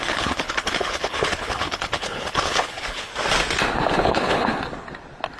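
Rustling and crackling of dense brush as someone pushes through undergrowth, with many small twigs snapping. It fades away about five seconds in, leaving near silence broken by a single click.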